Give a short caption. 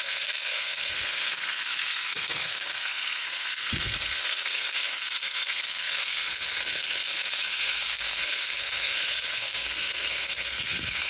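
Flour-dredged cod fillets frying in melted butter and lemon juice in a nonstick pan, a steady sizzle. A few brief knocks come as a wooden spatula moves the fillets.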